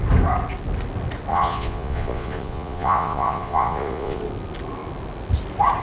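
Several short, high whimpers from a dog, three in quick succession about halfway through, over light metal clicks of a nut driver tightening the clamp on a carburetor's intake boot.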